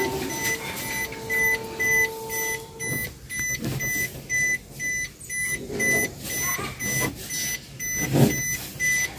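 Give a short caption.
Maruti Suzuki Wagon R's warning chime beeping over and over at an even rate.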